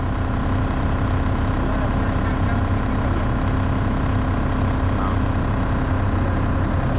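ASV RT-40 track loader's diesel engine running steadily, heard from inside the operator's cab.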